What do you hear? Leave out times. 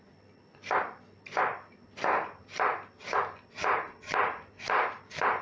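Chef's knife slicing an onion on a wooden cutting board.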